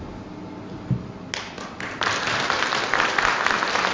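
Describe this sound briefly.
Audience applauding: faint room noise.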